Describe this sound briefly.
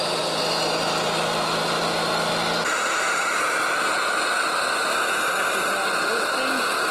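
Saito T3DR three-cylinder model steam engine running steadily under steam, a continuous rushing hiss.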